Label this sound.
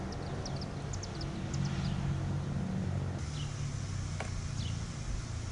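pouring liquid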